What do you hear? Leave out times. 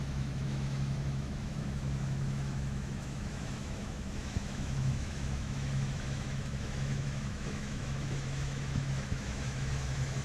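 Fishing boat's engine running steadily while underway, a low hum under the rush of wind and water.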